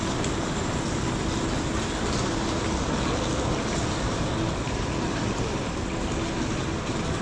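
Steady rumble and hiss of the KLIA Express electric train, with a faint hum and no distinct knocks or squeals.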